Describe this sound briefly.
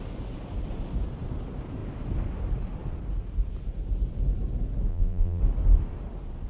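Thunder over rain.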